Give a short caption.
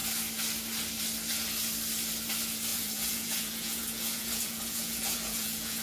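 Cubed beef sizzling and crackling as it browns in melted butter in a pot over medium-high heat, with a spatula stirring through it. This is the searing stage, before any liquid goes in.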